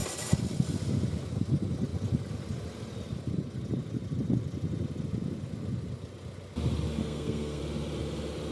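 Peugeot 405 car engine running while the car stands still: an uneven rumble at first that changes abruptly to a steady, even idle about six and a half seconds in.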